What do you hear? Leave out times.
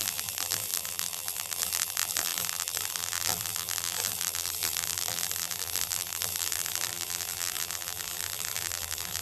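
Freshly washed, chopped amaranth greens sizzling steadily in hot oil in an aluminium kadai, with the light scrape and clink of a metal spatula stirring them.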